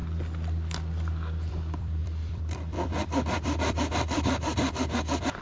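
Hand pruning saw cutting a dead, slightly damp tree branch in quick, even strokes from about two and a half seconds in, stopping near the end. Under it runs a steady low engine-like hum that cuts off at the same moment as the sawing.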